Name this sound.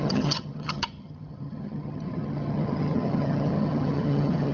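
air rifle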